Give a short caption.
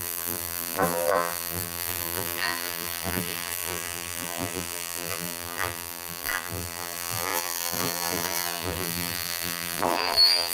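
Spatulas scraping and tapping in frying pans as food is stirred, with clinks of small bowls and a light sizzle.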